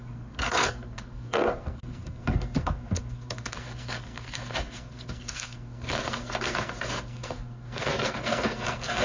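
Paper fast-food bag rustling and crinkling as it is handled and opened, with two sharp crackles about a half and one and a half seconds in, the second the loudest, then scattered smaller rustles.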